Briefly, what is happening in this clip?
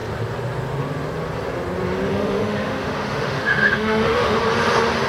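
Porsche Cayman's flat-six engine revving up and falling back over and over as the car accelerates and brakes through a cone course.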